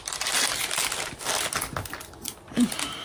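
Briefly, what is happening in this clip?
A clear plastic bag crinkling as it is handled, in short irregular crackles.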